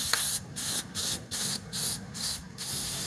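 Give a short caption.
Aerosol spray paint can hissing as paint is sprayed.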